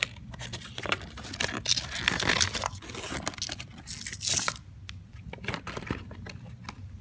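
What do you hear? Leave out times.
Hands unpacking Shopkins Happy Places toy packaging: a cardboard box opened, a paper leaflet shuffled and small clear plastic wrappers crinkled and torn. Scattered rustles, clicks and tearing.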